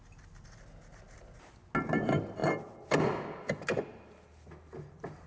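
A rear brake rotor is slid onto the hub over freshly trimmed parking brake shoes. About one and a half seconds in comes a run of metal clanks and scraping with a brief ringing, then lighter clicks and knocks as it seats.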